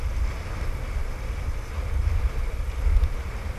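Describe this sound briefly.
Dog sled running over packed snow: a steady, uneven low rumble from the moving sled, with wind buffeting the microphone.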